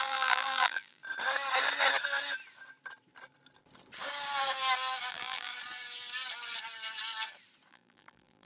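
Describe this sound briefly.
Electric drill running in short bursts as it bores holes through the thin steel of a pail can. There are four bursts.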